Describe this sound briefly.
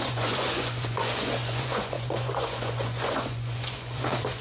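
Plastic bags and candy wrappers rustling and crinkling as packaged sweets are rummaged through and handled, in irregular bursts of crackle with a busier stretch late on.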